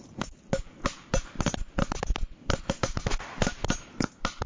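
A 'machine-gun' string of small firecrackers going off under an upturned enamel bowl held down by hand: a brief fuse hiss, then a rapid, irregular run of sharp bangs, about five a second, for some four seconds.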